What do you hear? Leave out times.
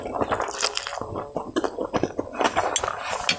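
A person eating noodles close to the microphone.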